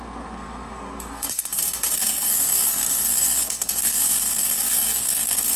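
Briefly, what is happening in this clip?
MIG welder arc crackling as a bead is laid on steel.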